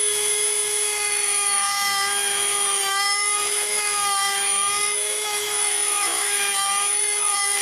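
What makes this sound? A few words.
air hammer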